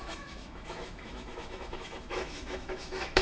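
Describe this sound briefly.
Chalk scratching on a chalkboard as words are written in short strokes, faint.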